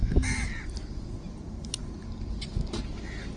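A crow cawing, one clear call just under half a second in and a fainter one near the end, over a low wind rumble on the microphone.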